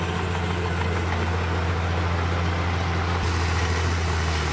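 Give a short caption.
Heavy diesel engine of earthmoving machinery running steadily, its pitch shifting slightly a few times as the load changes.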